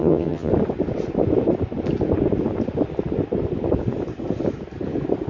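A metal slotted spoon scooping thick meat sauce from a metal pan and spreading it over ravioli in a casserole dish: a continuous run of wet squelching with small scraping clicks.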